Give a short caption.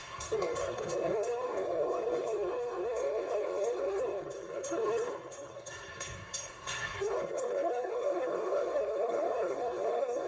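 Steam whistle of Everett Railroad No. 11, a 1920 Alco 2-6-0 Mogul steam locomotive, sounding three long chime blasts as the train approaches, each sagging slightly in pitch as it cuts off. After the last blast the passenger coaches roll past close by, wheels clattering and squealing on the curve.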